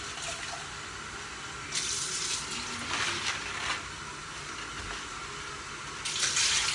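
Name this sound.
water tap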